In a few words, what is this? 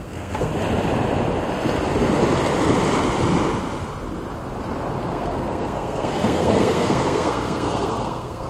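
ocean waves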